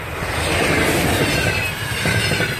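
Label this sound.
passenger train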